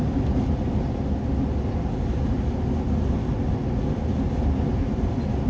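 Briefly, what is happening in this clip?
Steady low rumble of road and engine noise inside a vehicle cruising at motorway speed.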